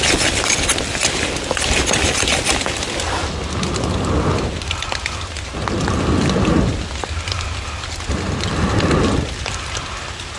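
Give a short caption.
Light rain pattering, with small crackles from a smoking, damp-wood campfire.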